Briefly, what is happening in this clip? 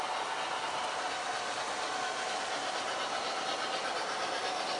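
Model freight train rolling steadily along its track, giving an even clatter of wheels and cars over a steady electric motor hum.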